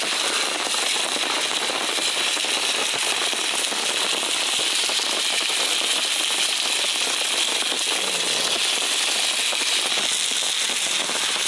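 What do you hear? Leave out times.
Steady, dense pattering of heavy rain on a tarp, mixed with meat sizzling in a frying pan over a crackling wood fire.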